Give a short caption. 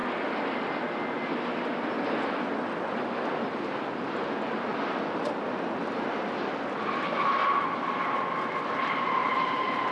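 Jet airliner engines running as a plane goes by, a steady noisy rumble that builds gradually.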